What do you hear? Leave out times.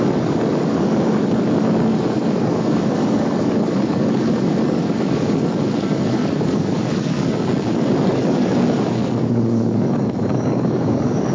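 Hexacopter's electric motors and propellers buzzing steadily in flight, heard close up from the craft itself, the pitch wavering slightly now and then.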